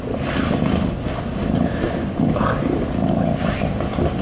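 A kitten purring, the purr swelling and fading in a steady rhythm with its breaths.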